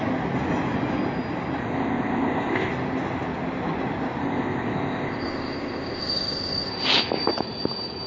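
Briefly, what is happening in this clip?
CSX double-stack intermodal freight train passing close by.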